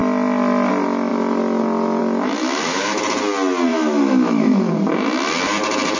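Kawasaki Ninja 250 engine running through an SC Project-style aftermarket racing muffler. It holds steady revs for about two and a half seconds, then the throttle is blipped and the revs rise and fall in two slow sweeps.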